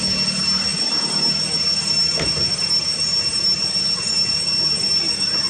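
Steady, high-pitched insect drone over a low background hum, with a single sharp click about two and a half seconds in.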